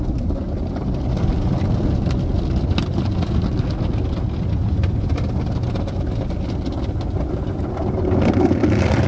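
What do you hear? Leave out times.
Automatic car wash heard from inside the car's cabin: a steady rumbling rush of water spray and wash machinery working over the car.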